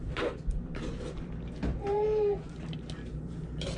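Metal ladle clinking against a wok while stirring a curry: a sharp knock about half a second in and another near the end. About two seconds in, a brief held tone lasts about half a second.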